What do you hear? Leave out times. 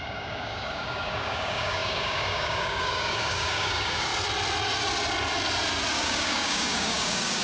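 Twin-engine jet airliner on final approach with its landing gear down, passing low overhead.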